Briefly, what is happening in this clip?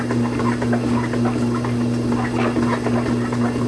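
Electric pottery wheel running with a steady motor hum while hands work the wet clay of a spinning platter, giving faint irregular squelches and scrapes.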